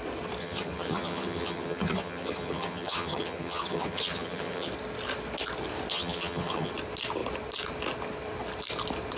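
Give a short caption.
Close-up chewing of a fried chicken slider, with many quick wet mouth clicks and lip smacks at an irregular pace. A faint steady hum runs underneath.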